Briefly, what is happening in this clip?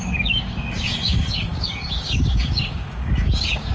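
Many small birds chirping and twittering without pause, over a low rumble.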